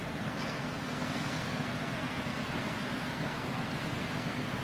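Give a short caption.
Steady low drone of a cruise ship's engines and machinery as the ship passes close by, a constant hum with no change in pitch.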